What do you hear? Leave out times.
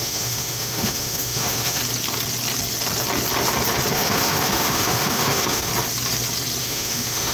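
Cornmeal-coated catfish fillets frying in hot grease in a skillet: a steady sizzle full of small popping crackles.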